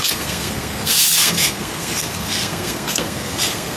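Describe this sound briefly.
Paper craft handling on a cutting mat: light clicks and scratches of a craft knife and paper.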